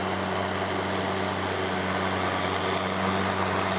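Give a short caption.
Self-propelled forage harvester chopping whole-crop silage, with a tractor and silage trailer running alongside, their engines droning steadily.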